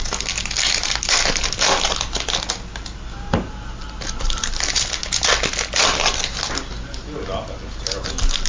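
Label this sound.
card pack wrapper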